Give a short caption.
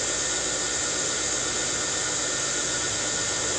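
Industrial flatbed sewing machine stitching fabric over a steady motor hum. It gets louder in stretches.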